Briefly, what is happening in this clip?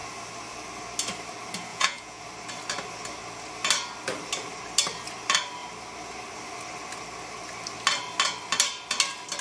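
A plastic slotted spoon stirring cooked chicken cubes and knocking against the stainless steel inner pot of an Instant Pot, with irregular clunks, some of them leaving a short metallic ring.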